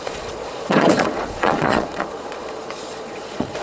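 A backpack set down into a canoe hull: a sharp thump about a second in, then a couple of softer knocks and rustles as the gear settles.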